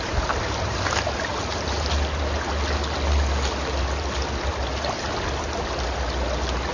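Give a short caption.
Shallow stream running over a stony bed: a steady wash of flowing, rippling water.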